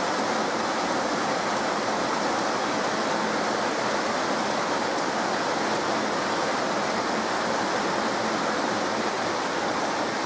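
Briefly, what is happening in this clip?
Heavy rain pouring down steadily in a rainstorm downpour: a dense, even hiss.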